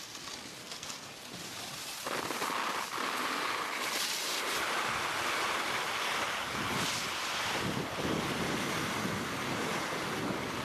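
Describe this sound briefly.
Wind buffeting the microphone of a camera moving fast down a snow slope, mixed with the hiss of sliding over groomed snow.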